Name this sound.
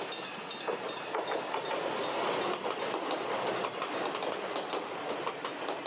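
crossing bell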